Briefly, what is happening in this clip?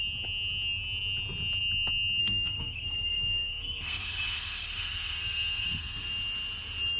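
A cab warning buzzer in a Hino box truck sounds a steady high-pitched tone over a low engine rumble.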